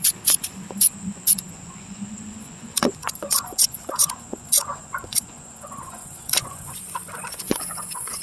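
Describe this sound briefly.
Ratchet wrench clicking as the alternator's pivot bolt is tightened.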